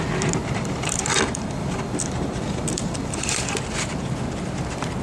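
Paper rustling and crinkling as a paper model canoe is handled and clear tape is pressed onto it, with a few short sharp ticks, the loudest a little past halfway.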